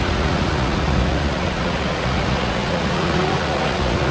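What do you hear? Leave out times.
Pitts aerobatic biplane's piston engine and propeller during an aerobatic routine.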